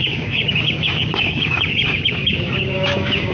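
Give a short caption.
A flock of ducklings peeping continuously in a dense, high chorus, hungry and waiting to be fed. Occasional light knocks and scrapes of a wooden spatula on a plastic basin come through.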